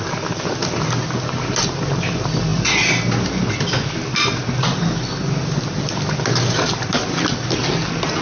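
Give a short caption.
A metal utensil clinking and knocking against a metal cooking pot of boiling soup as fish pieces are added and stirred in.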